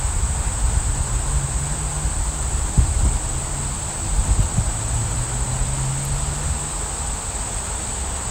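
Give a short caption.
Summer insect chorus, a steady high-pitched drone with no break, over an uneven low rumble of wind on the microphone.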